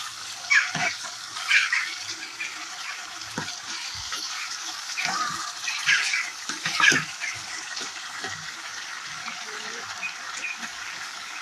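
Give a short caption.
Marinated chicken pieces sizzling steadily as they fry in hot oil in a metal pot.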